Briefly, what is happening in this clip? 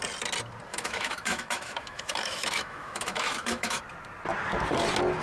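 Bread vending machine being worked by hand: a string of clicks, knocks and rattles from coins going into the slot, a button being pressed and the compartment mechanism.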